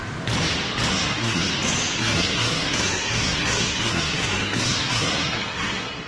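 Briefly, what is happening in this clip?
A rapid string of thumps and knocks over a loud noisy wash in an ice hockey rink.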